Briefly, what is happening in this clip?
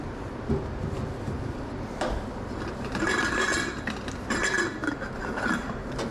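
Stainless-steel hot dog cart being wiped down and handled: irregular clanks and taps of metal lids and tongs.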